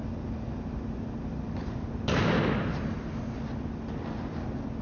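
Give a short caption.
A football from a long snap smacking into the catcher's hands, a sharp slap that echoes in a large indoor room.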